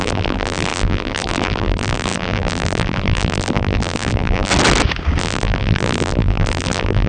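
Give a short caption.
Wind buffeting the microphone of a camera carried by a skater moving at speed on outdoor ice: a loud, continuous rumble.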